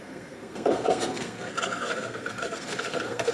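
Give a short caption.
Dry pancake mix poured from a cardboard box into a clear plastic storage canister.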